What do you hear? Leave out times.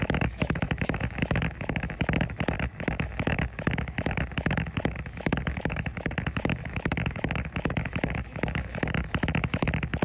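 Footfalls jogging on a treadmill, landing in an even rhythm on the moving belt, with a steady low hum from the machine underneath.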